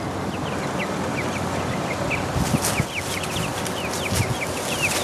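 Young chickens peeping: many short, falling chirps, one after another.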